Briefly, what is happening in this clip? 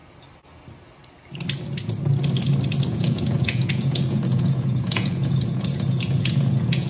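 Tap water running into a bowl of frozen peas being rinsed.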